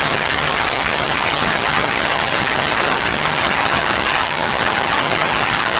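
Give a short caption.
Heavy rain falling steadily on a wet road and puddles, an even, unbroken hiss.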